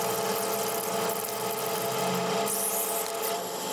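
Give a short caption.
TOS SN63B lathe running with a steady gear whine.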